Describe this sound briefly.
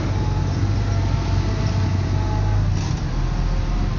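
Diesel engine of a Shantui DH crawler bulldozer running steadily.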